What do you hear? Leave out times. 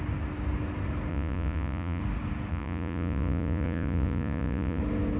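A machine or engine running steadily: a low rumble with a constant hum.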